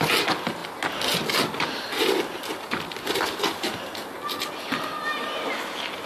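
Irregular scuffs and knocks of someone climbing a brick wall onto a flat outbuilding roof: shoes scraping the brickwork and hands gripping the roof edge.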